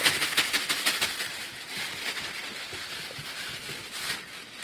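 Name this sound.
plastic crinkling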